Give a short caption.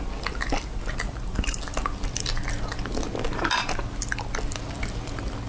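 Eating sounds: chewing, smacking and slurping of cooked sea snail meat picked from the shells with toothpicks, with many short sharp clicks scattered throughout.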